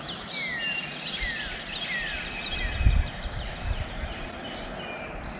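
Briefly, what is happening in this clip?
Songbirds singing: two long, rapid trills of evenly repeated high notes.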